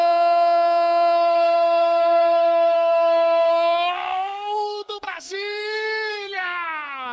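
A sports commentator's long Portuguese goal shout, "Gol" held on one loud steady high note for about four seconds, marking a goal just scored. It then breaks into shorter shouted words, and the pitch slides down near the end.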